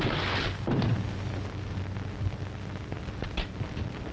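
A heavy thump and scuffle as a man is shoved into a wooden door, followed by a second sharp knock about a second in and a small knock near the end, over the steady hiss and hum of an old film soundtrack.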